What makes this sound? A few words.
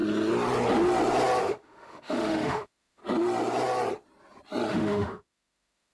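bear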